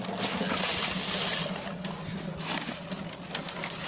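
Cat litter being scooped with a cup and poured into paper bags: a gritty trickling hiss with small clicks of granules and the rustle of the paper bags.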